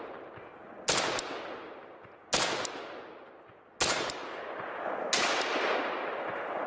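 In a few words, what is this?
rifle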